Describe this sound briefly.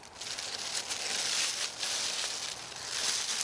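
Plastic bag crinkling and rustling as it is handled close to the microphone, in uneven loud spells with short pauses.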